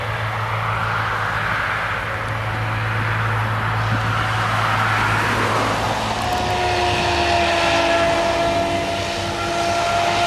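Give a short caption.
Claas Jaguar 970 forage harvester and its tractor-drawn silage trailer working a cereal field: a steady low engine drone with a rushing noise that swells and fades.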